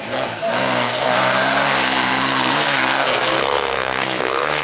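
Dirt bike engine revving hard under load as it climbs a steep dirt slope, steady at first, then rising and falling in pitch several times in the second half as the throttle is worked.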